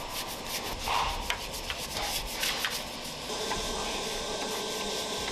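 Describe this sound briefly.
Hand brush scrubbing the soaped, tar-grimed bare metal of a Subaru Impreza's emptied engine bay, in quick repeated scratchy strokes.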